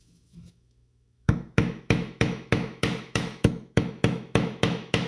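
A small hammer taps the trigger pin into the trigger guard of an SMLE Mk III* rifle: about a dozen sharp strikes at a steady three or so a second, starting about a second in.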